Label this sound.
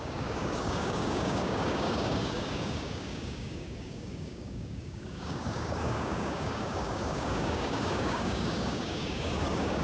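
ocean waves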